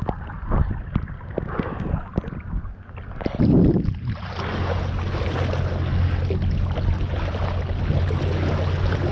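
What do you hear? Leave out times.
Wind rushing over a camera microphone and water hissing past a kite foil board on the move.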